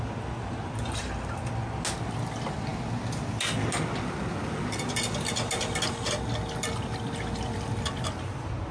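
Vinegar poured from a plastic measuring jug onto sugar in a hammered aluminium yukihira pan, with two sharp knocks in the first half. From about halfway, a wire whisk clicks many times against the pan as the vinegar and sugar are whisked over a gas flame. A steady low hum runs underneath.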